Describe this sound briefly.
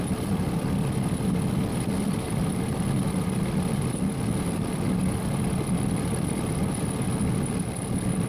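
Mini lathe running steadily through a milling cut with a milling attachment: an even machine hum with a thin high-pitched whine over it.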